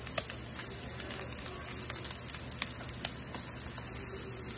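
Thick ribeye steak frying in melted butter on a hot electric griddle: a steady sizzling hiss with many small scattered pops and crackles.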